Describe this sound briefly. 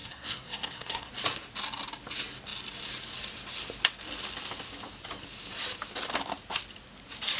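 Scissors snipping through a sheet of paper, an irregular run of crisp cuts with the paper crackling and rustling as it is turned.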